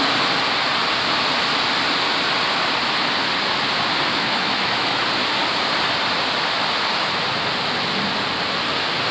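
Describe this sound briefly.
SoftCare rollover car-wash gantry running over a car: a steady hiss of water spray and spinning brushes.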